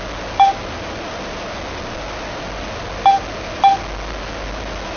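Key-tone beeps of a Ferrari-shaped flip phone as its keypad buttons are pressed: three short beeps, one a little under a second in and two close together past three seconds.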